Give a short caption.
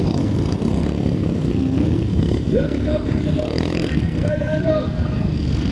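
Several race motorcycles, Royal Enfields, running loud on a dirt track, their engines revving up and down as they pass, with voices over the engine noise.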